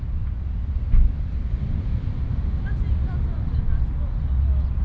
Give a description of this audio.
At the beach, Sound of the waves, Binaural recordings, Sony PCM D100+ Soundman OKM II